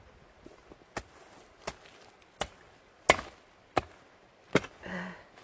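Short hand tool chopping into brambly ground and roots: seven sharp strikes at a steady pace, about two-thirds of a second apart, the fourth the loudest. A short grunt comes just before the last strike.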